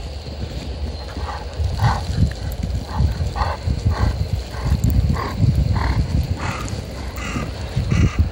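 A puppy yapping over and over, about two short yaps a second, higher-pitched toward the end, over thuds and crunching from paws in the snow.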